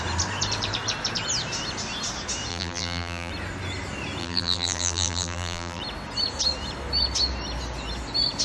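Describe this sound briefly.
Small warblers singing, two recordings one after the other.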